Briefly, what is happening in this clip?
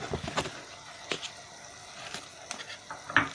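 Okra, onion and tomato stir-fry sizzling in a nonstick wok, with a spatula stirring and knocking against the pan.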